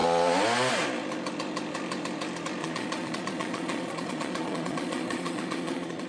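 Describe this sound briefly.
Small two-stroke top-handle chainsaw running, its pitch repeatedly rising and falling as the throttle is worked, with steadier stretches between.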